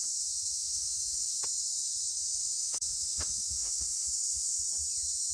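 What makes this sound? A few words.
insects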